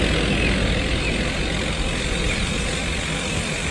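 Steady low wind rumble on the microphone with road noise from a bicycle riding along a paved road.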